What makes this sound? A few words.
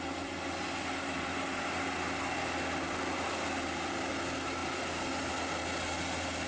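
truck engine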